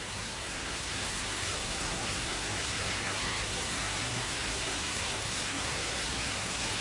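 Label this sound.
hiss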